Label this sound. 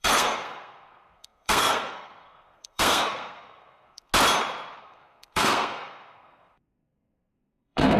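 pistol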